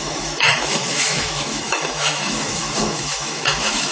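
Knitting needles clicking as stitches are knitted: three sharp clicks, the first, about half a second in, the loudest, with a few fainter ticks of handling between them.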